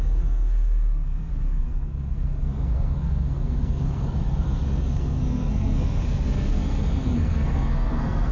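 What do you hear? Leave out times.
A car driving, with steady low road and engine rumble throughout.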